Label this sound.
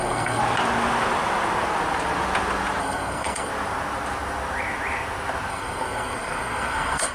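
traffic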